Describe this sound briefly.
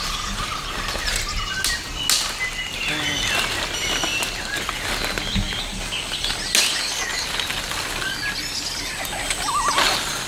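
Dry branches and twigs rustling and snapping as they are pulled out of forest undergrowth, with a few sharp cracks.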